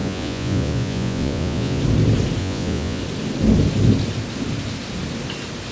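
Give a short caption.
Thunderstorm.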